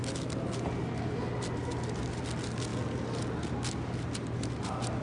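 AoShi WRM 6x6 speedcube being turned fast: a stream of irregular clicks from its layer turns. A steady low hum runs underneath.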